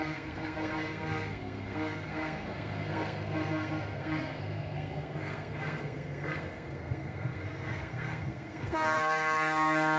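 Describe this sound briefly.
Trucks in a vehicle procession passing and sounding their horns, long held blasts over engine noise.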